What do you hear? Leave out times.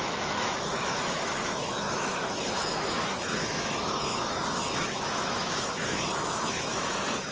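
Bernzomatic hand-held gas torch burning with a steady hiss, its flame passed over oxidized ATV plastic to heat-restore the faded colour.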